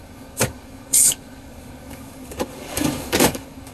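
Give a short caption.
Steady low hum of an idling vehicle engine.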